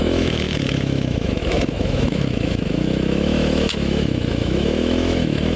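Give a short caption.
KTM 530 XC-W dirt bike's single-cylinder four-stroke engine, revving up and down without a break while riding a rough trail.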